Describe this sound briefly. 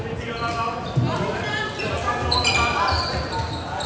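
Floorball game in play: players' voices calling out and echoing in a large sports hall, with scattered knocks of sticks, ball and feet on the court.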